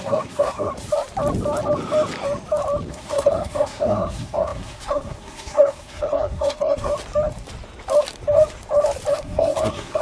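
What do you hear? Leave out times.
Beagle hounds baying in a steady run of short, repeated notes as they run a rabbit's scent line.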